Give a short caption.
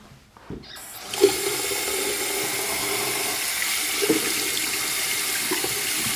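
Bathroom sink tap turned on and running steadily into the basin.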